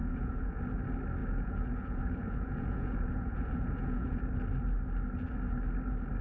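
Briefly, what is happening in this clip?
Steady, loud wind rumble on a bicycle-mounted GoPro's microphone while riding, mixed with road noise.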